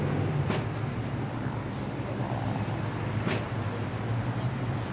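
Tennis ball machine running with a steady motor hum, with sharp ball pops about every three seconds as balls are launched and hit.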